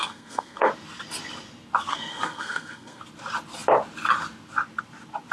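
Stiff cardstock box flaps being worked and tucked in by hand: light crinkling and rubbing of the paper, with two sharper snaps, about half a second in and about three and a half seconds in.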